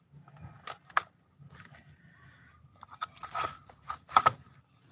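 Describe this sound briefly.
Hands rustling through a potted lemongrass clump, with several sharp crunches and snaps as stalks and dry leaves are picked.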